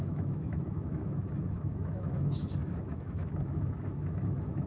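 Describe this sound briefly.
Steady low drone of road and engine noise inside a moving vehicle's cabin.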